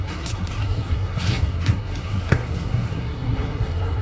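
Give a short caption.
A cardboard shipping box being worked open by hand: scattered crackles, scrapes and taps of cardboard and packing tape.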